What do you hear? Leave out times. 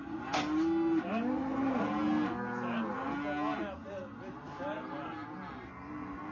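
Many cattle bawling in the yards, their calls overlapping almost without a break, with a few sharp knocks among them.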